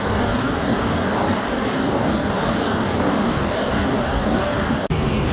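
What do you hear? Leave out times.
Waterfall crashing onto rock, a steady, even rushing of water.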